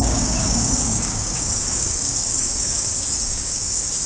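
Insects chirring steadily in a high, even hiss over a low background rumble.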